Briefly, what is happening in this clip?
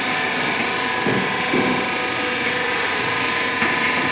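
Cable tray roll forming machine running: a steady mechanical hum with several steady whining tones as perforated steel strip feeds through the forming rollers.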